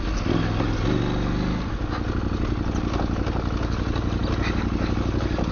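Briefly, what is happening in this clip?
KTM 790 Adventure R's parallel-twin engine running as the bike is ridden over rocky singletrack, with occasional knocks and clatter from rocks under the wheels.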